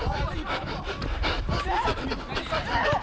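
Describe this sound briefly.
Heavy panting of a footballer running with a body-worn camera, under players' shouts across the pitch.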